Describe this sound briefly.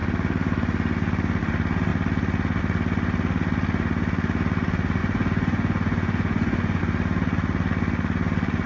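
1973 Ariens snowblower's 7 hp Tecumseh single-cylinder four-stroke engine running steadily at about half throttle, warming up just after a cold start.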